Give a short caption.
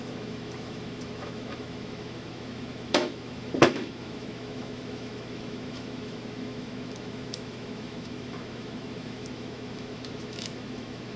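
Metal clinks and clanks from the drive chain and sprockets of a 2005 Ski-Doo Summit Adrenaline's chaincase being handled and lifted off, over a steady hum. Three sharp clanks stand out.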